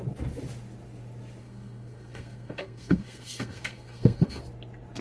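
Scattered short knocks and rustles of groceries being handled and lifted out of a paper grocery bag, a few sharper knocks around the middle, over a steady low hum.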